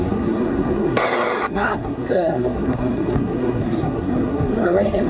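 Car driving on a wet highway, heard from inside the cabin: steady engine and tyre noise, with a short hiss about half a second in.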